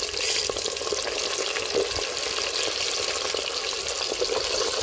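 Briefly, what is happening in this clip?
Small onions sizzling steadily as they fry in hot cold-pressed groundnut oil in a clay pot, with a few clicks and scrapes of a coconut-shell ladle stirring against the pot.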